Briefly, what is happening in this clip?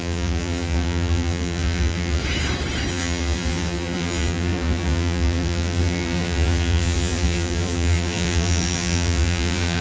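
Freight train of autorack cars rolling past on a curve: a steady rumble of steel wheels on rail, with faint wheel squeal.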